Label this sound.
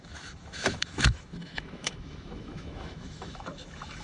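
fishing gear handling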